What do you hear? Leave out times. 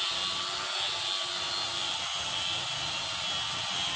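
Handheld electric sanding tool running steadily with a high whine as it sands a wooden door frame, the pitch wavering slightly under changing pressure.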